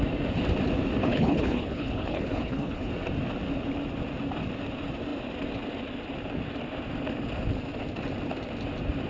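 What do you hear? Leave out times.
Wind rushing over the camera microphone and the tyres of a Mojo HD mountain bike rolling over a loose dirt trail, a steady rumble with scattered small rattles and clicks from the bike.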